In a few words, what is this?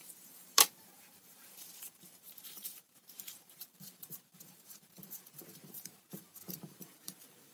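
clicks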